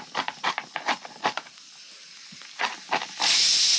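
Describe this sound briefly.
Cooking sounds: many irregular knocks and clicks.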